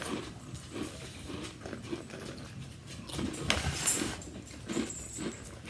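People chewing and crunching churro snacks, with the plastic snack bag crinkling as a hand reaches into it.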